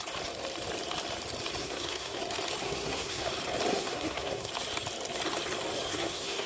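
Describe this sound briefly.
A dogsled running over a snowy trail behind a husky team: a steady rushing hiss of the runners on snow, with light clinking of the harness and gangline chain fittings.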